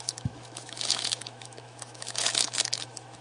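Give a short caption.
Clear plastic bag around a prepainted plastic miniature crinkling and tearing as it is worked open by hand, in several separate spells of crackling.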